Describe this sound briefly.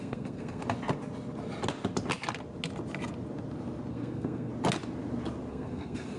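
Plastic interior trim panels of a car being pried loose with a plastic pry tool: scattered sharp clicks, snaps and knocks of the trim and its retaining clips, over a low steady hum.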